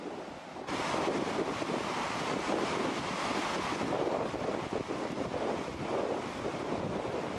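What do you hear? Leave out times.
Steady rushing noise of a flash flood of mud and debris surging past, mixed with wind buffeting the phone's microphone.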